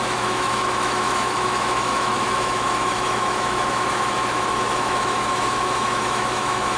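Aquarium filter and pump running: a steady hiss of moving water with a thin, constant whine.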